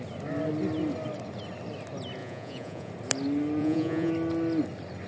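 Two low, drawn-out animal calls, a short one about half a second in and a longer one of about a second and a half later on, like livestock lowing in the distance. Two sharp clicks and faint high chirps are heard too.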